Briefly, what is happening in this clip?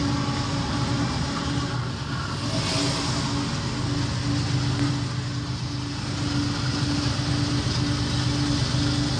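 BNSF diesel freight locomotive's air horn sounding three blasts, long, short, long, the kind of sequence blown approaching a grade crossing, over a steady low engine drone. Heard from inside a moving vehicle's cabin.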